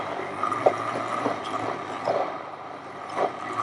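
A few light, irregular knocks and clicks over a steady background hum. The blender motor is not running.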